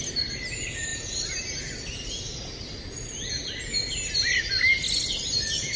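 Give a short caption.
Many songbirds chirping and whistling at once, short overlapping calls over a faint steady hiss, busier in a few stretches.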